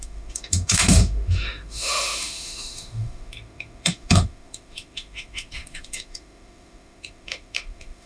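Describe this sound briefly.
Small clicks, taps and short scraping sounds of tweezers, a screwdriver and smartphone parts being handled during disassembly, with a few sharp clicks scattered through.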